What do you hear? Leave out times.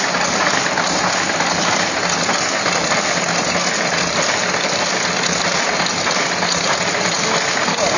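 Match-making machine running at full speed: a loud, steady, fast mechanical clatter of moving metal parts with no pauses.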